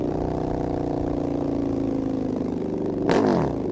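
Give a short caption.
Motorcycle engines heard close up from the rider's seat.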